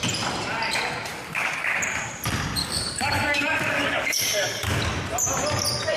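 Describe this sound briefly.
Indoor basketball game in an echoing gym: the ball bouncing on the hardwood, shoe and body impacts, and players shouting.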